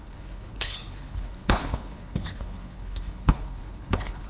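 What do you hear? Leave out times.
Metal spatula scrapers chopping chocolate bars on a steel rolled-ice-cream cold plate.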